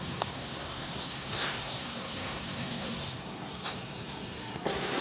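Compressed-air paint spray gun spraying onto a forklift body, a steady hiss that cuts off abruptly a little over two and a half seconds in as the trigger is released.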